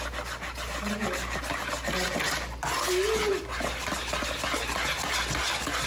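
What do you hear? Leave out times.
Wire whisk beating pancake batter in a plastic bowl: a steady wet stirring and scraping of quick strokes.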